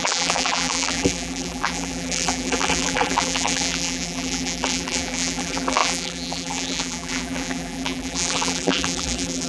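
A sheet of paper being folded by hand: crinkling and rustling as creases are pressed and reverse-folded, with a sharp crackle about a third of a second in. A faint steady hum runs underneath.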